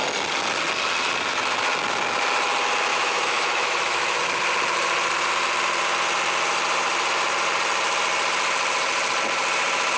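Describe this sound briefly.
John Deere 8320 tractor's six-cylinder diesel engine running as the tractor drives.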